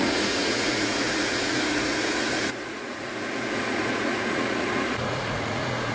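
Pedrollo 1.5 HP, 220 V centrifugal water pump switched on after its capacitor was replaced: the motor starts at once and runs with a steady hum and a hiss. The hiss eases a little about two and a half seconds in.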